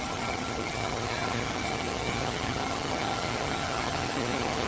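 300 series Shinkansen bullet train rolling slowly past a platform: a steady low rumble with a few faint steady tones from its electric drive, the lowest of which fades out about two seconds in.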